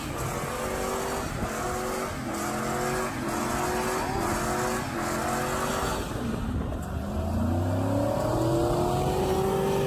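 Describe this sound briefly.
GMC pickup's engine revving hard in a stationary burnout, its rear tyres spinning and squealing on the pavement. The revs rise and fall over and over.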